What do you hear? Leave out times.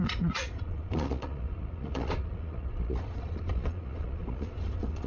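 Threaded metal handle sections of a multifunction survival shovel being unscrewed and handled: light rubbing and small clicks.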